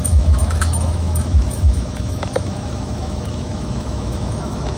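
Outdoor ambience picked up by a phone's microphone. Low rumbling knocks and a few light clicks come in the first two seconds, then a steady faint hiss.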